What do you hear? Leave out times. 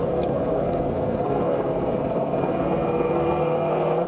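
Ford Shelby GT350's flat-plane-crank 5.2-litre V8 recorded through an exhaust microphone, running at high revs under full throttle.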